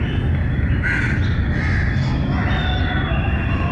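A bird calling outdoors, a few short, harsh calls about a second apart, over a steady low background rumble.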